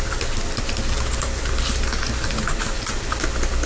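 Typing on a computer keyboard: a quick, irregular run of light keystrokes.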